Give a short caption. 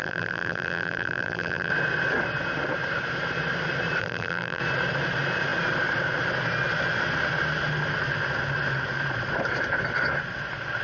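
Jeep Wrangler driving on pavement, heard from beside the front wheel.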